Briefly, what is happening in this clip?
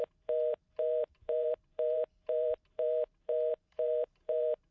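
Telephone line tones.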